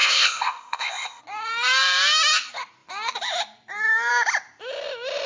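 Amazon parrot imitating a crying baby: a string of about eight loud, pitched wails, several sliding upward and some warbling, with short breaks between them.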